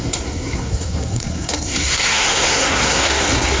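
French toast frying in hot canola oil in a nonstick pan: a faint sizzle with a few light clicks, swelling about halfway through into a louder steady sizzle as a second egg-soaked slice goes into the pan.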